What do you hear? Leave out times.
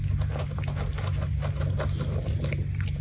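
Tabby cat eating from a bowl, chewing its food with many faint, irregular little clicks.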